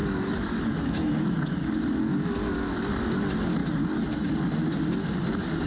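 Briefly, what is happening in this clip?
Trophy truck's engine running hard at racing speed. Its pitch keeps rising and falling as the throttle is worked, over a steady rushing noise.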